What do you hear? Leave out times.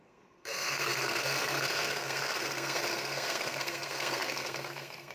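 Vidya sewing machine running and stitching fabric.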